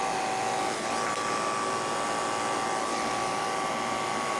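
Five-speed electric pet clipper running with a steady hum as it shaves fur from a cat's rear end in a sanitary trim.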